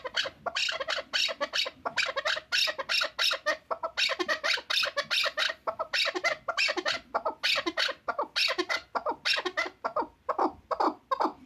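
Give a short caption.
Chukar partridge calling.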